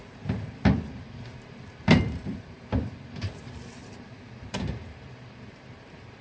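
Dull, irregular knocks and thumps of bread dough being rolled, pressed and patted by hand on a wooden cutting board, with the board knocking on the counter. There are about seven of them, and the loudest comes about two seconds in.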